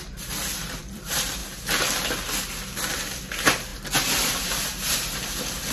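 Plastic shopping bag and packaging rustling and crinkling as items are rummaged through, with a few sharper crackles.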